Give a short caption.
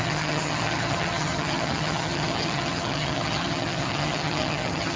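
Steady running noise of a twin-screw extrusion compounding line.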